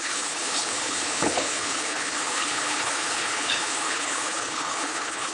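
Steady hiss from a pan of sugar and water heating on a lit gas stove, the sugar dissolving into syrup. It cuts off suddenly shortly before the end.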